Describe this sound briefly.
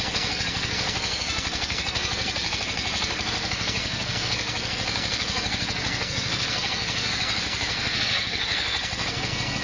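Engine-driven portable circular sawmill running steadily, its large circular blade ripping through logs and boards as they are fed into it, with a steady engine drone under the cutting noise.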